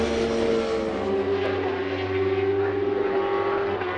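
JSB1000 racing superbikes at high revs: one goes by on the near straight at the start, followed by a steady, high engine note from the machines still circulating.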